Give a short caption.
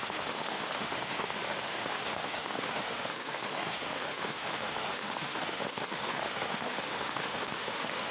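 Heavy rain falling steadily on a tarp shelter roof, a dense even rush of water with drips. A faint, rapid high-pitched chirping runs over it.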